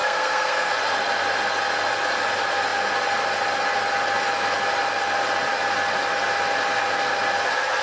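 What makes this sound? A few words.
metal lathe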